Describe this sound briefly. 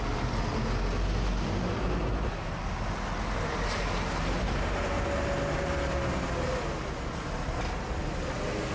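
Road traffic going past: a continuous low rumble of vehicles.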